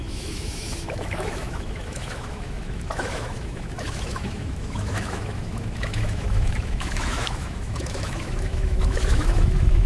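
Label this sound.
floodwater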